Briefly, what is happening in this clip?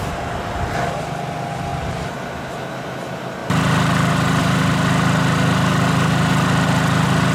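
Outdoor background noise with a steady low mechanical hum.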